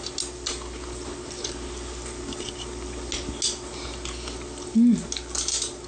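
Scattered sharp clicks and clinks of metal eating utensils against dishes at a meal, with a short hum of a voice about four and a half seconds in and a faint steady hum underneath.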